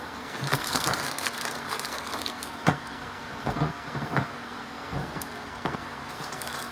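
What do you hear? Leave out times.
Light, scattered metallic clicks and taps of new clutch springs and their bolts being fitted onto a motorcycle clutch pressure plate.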